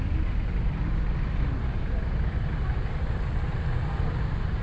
Fenglin Road, Shimen Dist., New Taipei City - Small fishing village
New Taipei City, Taiwan, 25 June 2012